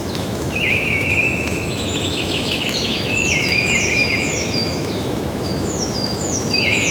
Cueillette et ballade en Lozère par temps de vent et de pluie!
les herbes sèches tintent, les branches grincent, les fils sifflent et les portails chantent.
6 April 2021, 16:07